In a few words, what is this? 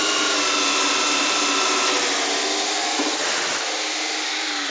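lathe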